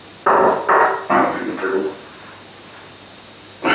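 A man's heavy gasps and breaths right after chugging a litre of beer. Two sharp, loud gasps come about half a second apart near the start, a few shorter breaths follow, and another comes near the end.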